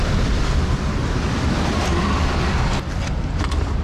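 Wind buffeting the microphone in a steady low rumble. From about three seconds in, a few sharp clicks and scrapes of shoes and gear against rock during the climb down.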